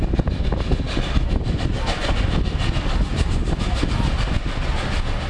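Narrow-gauge train passenger coach running along the track: a loud, steady rumble of wheels on rail with a constant patter of clicks and rattles, heard from an open coach window.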